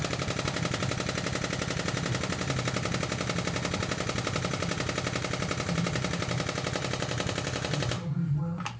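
Powered hydraulic pump chattering in rapid, even pulses, about ten a second, as it pressurises a hollow hydraulic ram to press out a rusted cylinder pin; it stops abruptly about seven and a half seconds in, followed by a single sharp click.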